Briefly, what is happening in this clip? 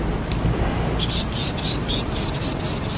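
Charcoal stick scratching across drawing paper while shading, a faint dry hiss. Long runs of steady hatching alternate with stretches of short, quick strokes.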